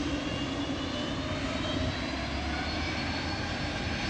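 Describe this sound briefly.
Boeing 757-224's Pratt & Whitney PW2000 turbofans running at taxi power.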